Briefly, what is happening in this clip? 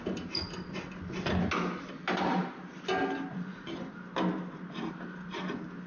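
Headlight adjuster screws being turned by hand into plastic adjuster clips on a headlight bucket.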